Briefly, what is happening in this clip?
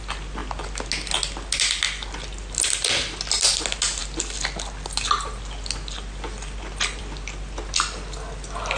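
Cooked lobster shell being cracked and pulled apart by hand, with sharp irregular snaps and crunches coming in clusters, along with close-up chewing and mouth sounds as the meat is eaten.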